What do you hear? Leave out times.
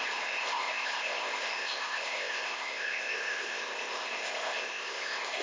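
Handheld electric mixer running steadily, its beaters whirring through thick muffin batter in a stainless steel bowl.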